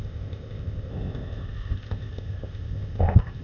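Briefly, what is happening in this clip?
Muffled underwater sound picked up by a diver's camera: a steady low rumble with droning, whine-like tones.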